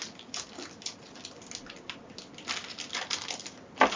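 Toy figure packaging being handled: faint crinkling and rustling with scattered small crackles, and a sharper crackle near the end.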